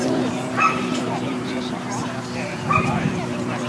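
A dog giving two short, high yips, one about a second in and another just before the three-second mark, with people's voices in the background.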